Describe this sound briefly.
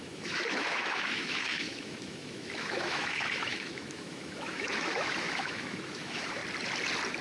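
Water splashing around a small rowboat as it is rowed.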